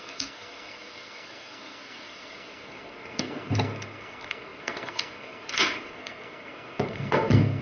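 A single sharp click, then a run of plastic knocks, clatters and low thuds as a cordless drill and its battery pack are handled on a wooden table, the battery pack snapping into the drill's handle.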